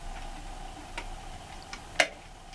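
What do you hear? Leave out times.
A burst of loud video static.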